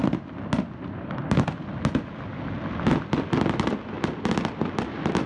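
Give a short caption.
Fireworks going off: a continuous crackle with frequent loud bangs.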